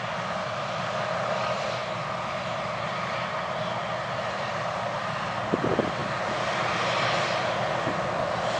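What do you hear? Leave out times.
Case IH Axial-Flow 2577 combine running while harvesting corn.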